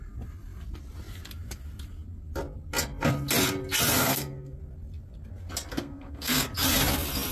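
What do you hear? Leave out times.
Knocks, clicks and clatter of hands and tools working on a steel server-cabinet chassis as it is taken apart for scrap.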